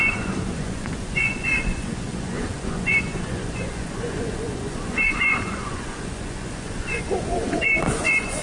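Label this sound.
bullfinch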